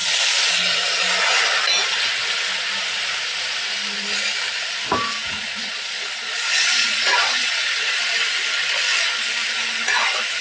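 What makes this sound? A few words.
frying food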